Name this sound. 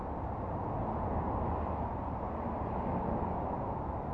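vehicle noise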